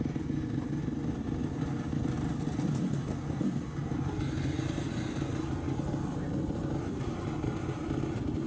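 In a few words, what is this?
dirt bike engine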